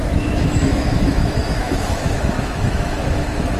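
Passenger coach of an arriving express train rolling slowly on the rails, with a steady wheel and track rumble and a faint steady hum under it.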